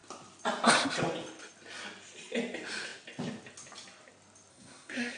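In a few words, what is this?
dog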